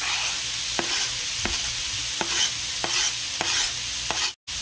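Chopped onion and garlic sizzling as they hit hot oil in a cast-iron skillet of frying dove breasts, with repeated sharp taps and scrapes of a utensil pushing the onion off a plastic cutting board into the pan.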